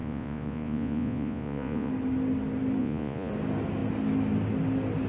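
Steady low mechanical hum holding a few fixed pitches.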